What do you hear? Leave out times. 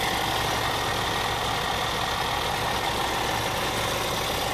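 Scania R490 tractor unit's 13-litre straight-six diesel idling steadily.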